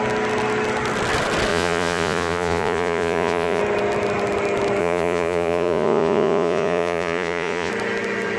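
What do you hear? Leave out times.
Engine of an open-frame ultralight trike running steadily at high power through the takeoff roll and climb, its pitch sagging slightly a couple of times.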